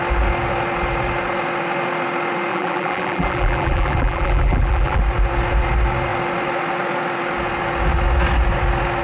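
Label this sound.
workshop hum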